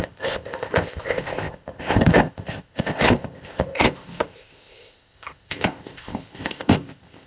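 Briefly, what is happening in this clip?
Handling noise.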